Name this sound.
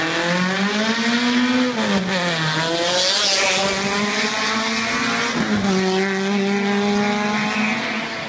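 race car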